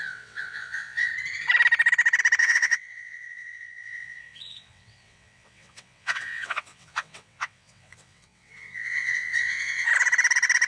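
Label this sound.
laughingthrush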